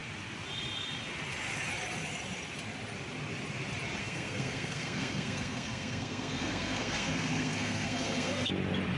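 Steady street traffic noise with vehicle engines running.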